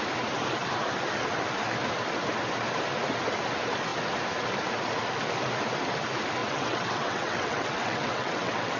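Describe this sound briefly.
Small stream spilling over rocks into a pool: a steady, even rush of falling water.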